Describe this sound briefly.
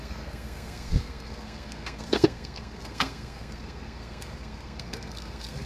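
Handling noise of tools on a wooden workbench.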